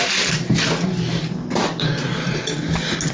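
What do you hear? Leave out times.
Pokémon trading cards handled by hand, with faint scattered clicks and slides as the cards are moved against each other.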